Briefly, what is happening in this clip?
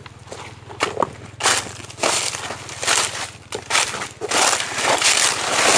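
Footsteps crunching through dry fallen leaves, a crackling crunch with each step at a steady walking pace.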